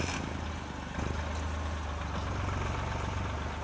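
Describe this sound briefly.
Farm tractor's diesel engine running under changing load as its front loader lifts and tips coal into a steam locomotive, the engine note rising and falling as the loader works.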